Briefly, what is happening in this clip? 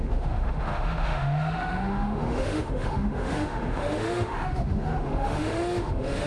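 Tuned 500 bhp HKS and Blitz-modified Nissan Skyline engine running hard, heard from inside the cabin, with tyres squealing as the car drifts.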